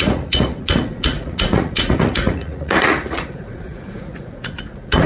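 Metal tool tapping on the small pin that holds the cable yoke on a John Deere SCV (selective control valve) spool to drive it out, in light, even taps about three a second, then a few more scattered clicks near the end.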